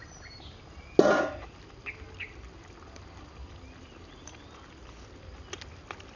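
A steady high insect hum with one short, loud cry about a second in, and two small chirps just after. Near the end, chopsticks click lightly against bowls and the metal wok as soup is served.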